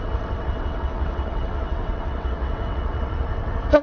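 Diesel freight locomotive, a Class 66, running with a steady low rumble and an engine hum. Near the end comes one sharp click and a brief drop in sound.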